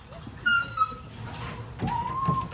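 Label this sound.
dog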